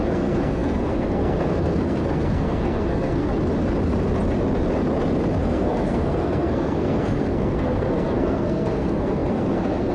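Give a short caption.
Covered hopper cars of a long grain train rolling past close by: a steady, loud rumble of steel wheels on the rails.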